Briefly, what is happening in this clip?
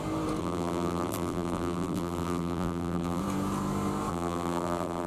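BMW E36 M3 Evo's 3.2-litre straight-six racing, heard from inside the cabin.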